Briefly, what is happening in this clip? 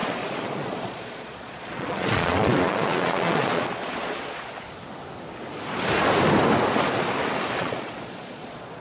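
Sea waves breaking against and washing over rocks.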